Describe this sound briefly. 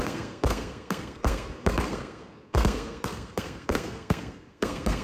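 Broekhoff 200-shot, 1.2-inch assorted fireworks display box (cake) firing.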